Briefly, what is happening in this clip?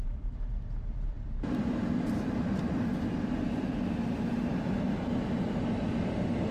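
Chevrolet Silverado pickup truck driving.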